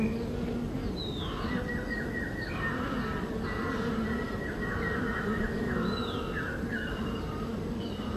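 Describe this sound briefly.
Honeybees buzzing around flowers in a steady hum, with songbirds chirping and trilling throughout.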